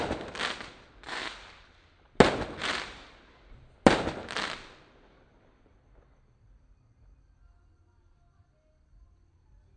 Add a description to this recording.
Small village, Firecrackers and fireworks, lunar New Year, Binaural recordings, Sony PCM D100+ Soundman OKM II